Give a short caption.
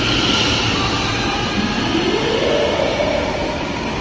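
Siemens Mireo electric multiple unit (DB class 463) on the move along the platform, with the rumble of wheels on track.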